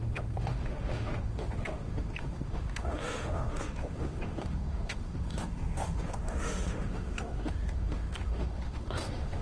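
A person biting and chewing raw leafy vegetables and stems, with irregular short crisp crunches several times a second, over a low steady rumble.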